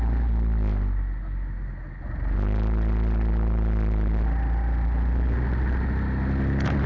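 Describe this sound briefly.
Engine of a vehicle lapping a race circuit, heard onboard and running hard.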